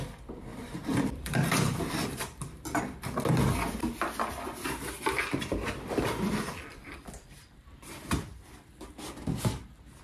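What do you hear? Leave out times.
Cardboard shipping boxes being handled and opened: flaps and packing rustling and scraping.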